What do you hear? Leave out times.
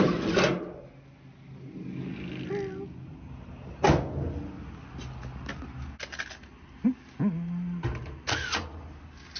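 Cordless drill driving screws into a dryer's sheet-metal top panel.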